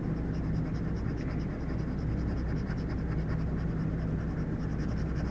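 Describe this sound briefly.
Pencil shading on a paper worksheet: rapid, even back-and-forth scratching strokes as a cube face is filled in, pressed hard at the dark edge and eased lighter.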